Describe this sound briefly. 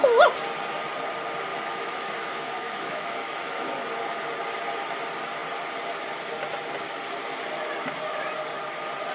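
Two short, high animal calls, each a single quick pitch glide.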